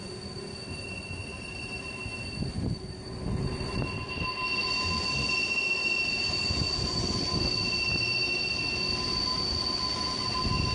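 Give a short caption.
Rhaetian Railway Bernina Express train rounding a tight curve.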